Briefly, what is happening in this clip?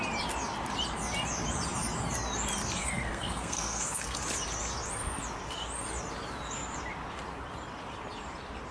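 Small songbirds chirping and trilling, many quick rising and falling notes, over a steady background rush of outdoor noise.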